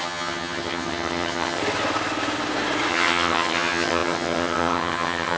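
A motor vehicle's engine running steadily.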